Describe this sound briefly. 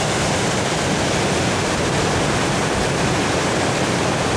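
Heavy surf breaking and washing up a pebble beach: a steady rush of foaming waves.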